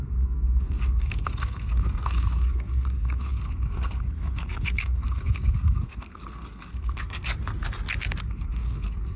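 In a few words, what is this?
squirrel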